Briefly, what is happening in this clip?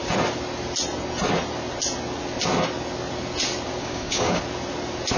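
Aerosol spray fired in short puffs through a butane torch lighter's flame.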